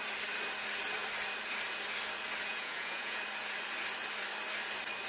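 Electric hand blender fitted with a whisk attachment running steadily, whipping cold whipping cream and condensed milk in a plastic bowl.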